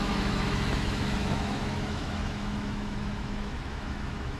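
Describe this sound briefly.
City street traffic.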